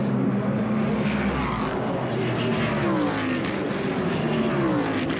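Race cars passing on the track one after another, engines loud. The engine pitch falls as each car goes by.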